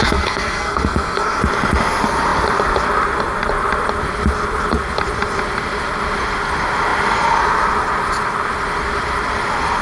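Raleigh Mustang Elite bicycle riding on tarmac: a steady buzz and hum from the moving bike, with sharp knocks and rattles from bumps in the first half.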